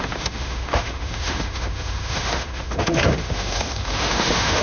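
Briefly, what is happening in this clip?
Plastic trash bag and bubble wrap rustling, with small cardboard boxes knocking and shifting, as a gloved hand rummages through them in irregular bursts.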